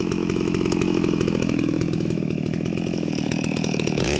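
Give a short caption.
Two-stroke chainsaw idling, revved in short bursts.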